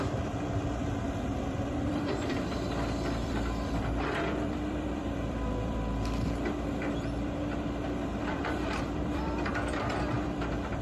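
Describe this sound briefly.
Caterpillar 312 hydraulic excavator's diesel engine running steadily under digging load, with a steady hydraulic hum, while the bucket tears at earth and roots. About ten sharp knocks and cracks come at irregular intervals.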